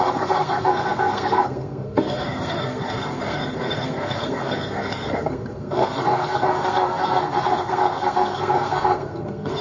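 Chad Valley Auto 2 toy washing machine's small motor and plastic gears turning the drum on its main wash, a ratcheting gear whir. It eases to a quieter steady run about one and a half seconds in, comes back about five and a half seconds in, and eases again near the end.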